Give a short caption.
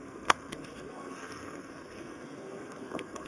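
Steady outdoor background noise, broken by a few short sharp clicks at irregular moments.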